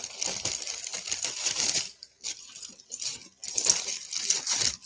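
A small bag crinkling and rustling as it is handled, with light clicks and clinks of the jewelry set, in uneven bursts with a short pause about two seconds in.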